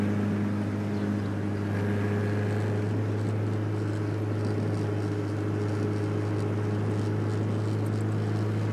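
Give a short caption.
Car engine and tyre drone heard from inside the cabin while driving, a steady low hum.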